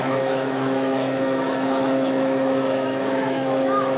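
A steady mechanical drone held at one even pitch, with faint voices underneath.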